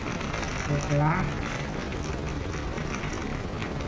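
Clear plastic food wrapper crinkling faintly as it is handled, a fine run of small crackles with a few sharper clicks near the end. A short vocal sound comes about a second in.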